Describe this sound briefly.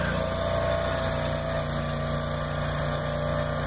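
Small gasoline engine on a hydraulic log splitter running steadily, driving its hydraulic pump.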